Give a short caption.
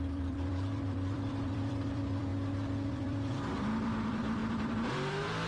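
Small-block V8 of a drag-radial car heard from inside the cockpit.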